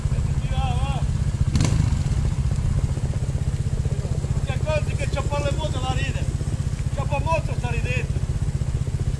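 Trials motorcycle engine idling steadily close by, a low even running with no revving. There is one brief click about one and a half seconds in.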